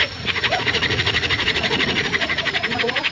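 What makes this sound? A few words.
sandpaper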